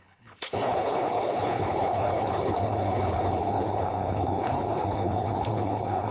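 Brass pressure lantern being lit: a steady hiss of pressurised flame starts just under a second in, with a few faint sharp ticks over it.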